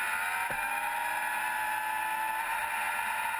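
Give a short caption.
Race car engine under hard racing load, recorded from on board, its pitch climbing through the gears and dropping sharply several times under braking and downshifts, over a steady rush of wind and spray noise.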